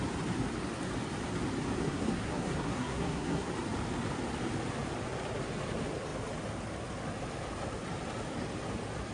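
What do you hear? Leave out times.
Rushing water of a mountain stream and small waterfall.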